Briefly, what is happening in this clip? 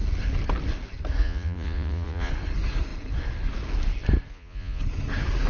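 Mountain bike descending a rocky dirt singletrack: tyres rolling and the bike rattling over rocks, with a steady wind rumble on the camera microphone.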